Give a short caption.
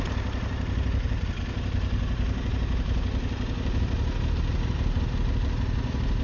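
Motorcycle engine heard from the bike itself: it runs at road speed.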